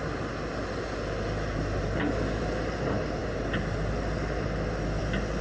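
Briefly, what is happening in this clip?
SANY hydraulic crawler excavator working: its diesel engine runs steadily under load while the arm and bucket dig and swing, with several short metallic clanks scattered through.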